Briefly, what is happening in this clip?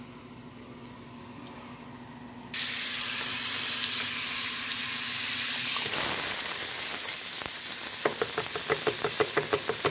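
A metal spoon clinks and scrapes in a stainless steel pot as fried bacon bits are lifted out, a few sharp taps over a faint hum.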